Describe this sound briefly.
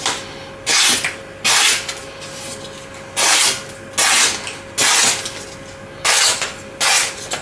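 Steel cleaver blade scraped back and forth across a whetstone in about six long strokes. After a short pause comes a quick series of short, crisp swishes as the freshly sharpened edge slices through sheets of paper to test its sharpness.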